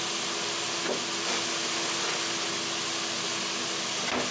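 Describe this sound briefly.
Frozen baby carrots and sweet red pepper pieces sizzling steadily in butter in a skillet, with a faint steady hum underneath.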